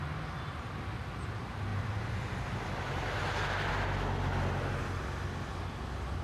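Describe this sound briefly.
A car driving past.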